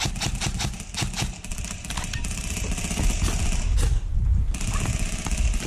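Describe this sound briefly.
Airsoft guns firing.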